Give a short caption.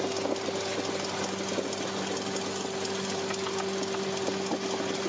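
Brush-roller vegetable washing machine running: a steady electric-motor hum under the hiss of water jets spraying over the turning brush rollers, with scattered light knocks.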